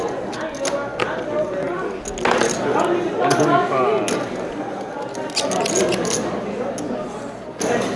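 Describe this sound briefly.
Low murmur of voices around a poker table, with scattered sharp clicks of poker chips being handled and stacked.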